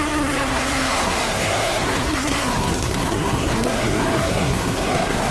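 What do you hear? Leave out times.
Audi R8 LMS GT3 race car's V10 engine, heard loud from inside the cockpit, pulling in gear with its note rising steadily.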